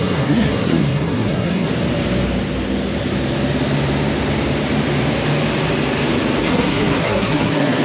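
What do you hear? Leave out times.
Motorcycle engine running under way, its pitch rising and falling as speed changes, over a steady rush of wind noise.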